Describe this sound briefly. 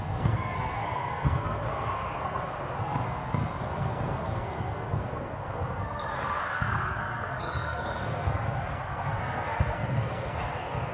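Volleyball play in a gym hall: a ball being struck and bouncing on the court in repeated sharp knocks, with players' voices echoing around it.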